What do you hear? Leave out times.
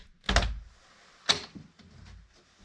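A run of thumps and knocks.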